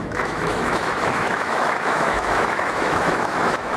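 Audience applauding, the clapping rising sharply just after the start and dipping briefly near the end.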